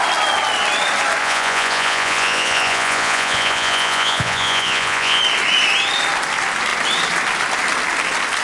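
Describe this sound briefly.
Large audience applauding steadily, with short high whistles and voices calling out above the clapping.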